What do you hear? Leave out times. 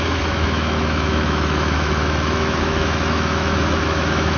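Sonalika tractor's diesel engine running steadily while it pulls a trolley heaped with soil through soft, sandy ground.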